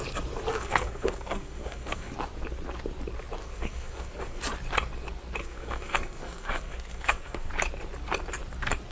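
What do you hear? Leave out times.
Close-miked biting and chewing of grilled lamb chops, with many irregular small clicks and crackles as the meat is torn from the bone and chewed.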